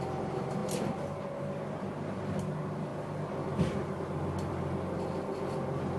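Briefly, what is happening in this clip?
Fishing boat's engine running steadily under way, heard from inside the wheelhouse.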